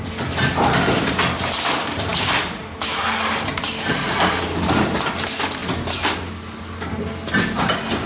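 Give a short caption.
Two-station paper tray forming machine running.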